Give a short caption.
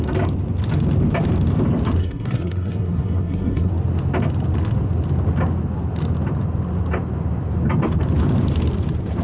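Loud rush of wind and road noise from a moving vehicle, with wind buffeting the microphone in irregular gusts and a deep rumble.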